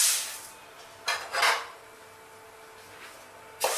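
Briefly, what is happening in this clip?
A steel spoon stirring pearl millet grains as they dry-roast in a stainless steel kadai.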